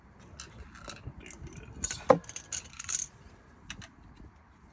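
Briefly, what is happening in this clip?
Scattered metal clicks and clinks of hand tools and a steel brake drum being handled at a car's front wheel hub, with a few louder knocks spread through.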